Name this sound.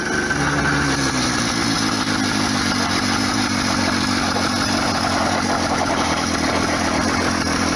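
motorized bicycle engine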